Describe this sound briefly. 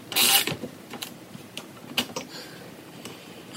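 Hand tool worked against metal parts of a shock absorber during disassembly.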